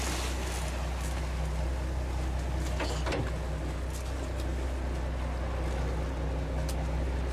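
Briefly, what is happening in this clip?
Pilot boat's engine running with a steady low drone.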